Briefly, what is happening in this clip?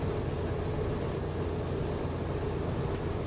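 The four Wright R-1820 Cyclone nine-cylinder radial engines of a B-17 Flying Fortress running steadily: a loud, even, unbroken drone heard from inside the fuselage.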